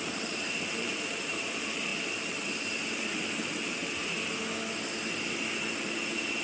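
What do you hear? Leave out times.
CNC milling machine's end mill cutting an aluminium extrusion die under flood coolant.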